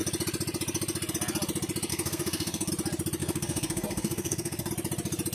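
Fishing boat's engine running steadily with a rapid, even chugging pulse while the boat is under way.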